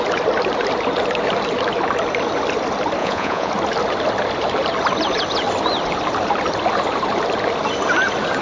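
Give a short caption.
Shallow mountain river rushing over pebbles and stones: a steady wash of flowing water.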